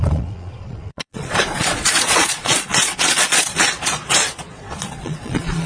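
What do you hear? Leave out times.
Plastic packaging crinkled by hand.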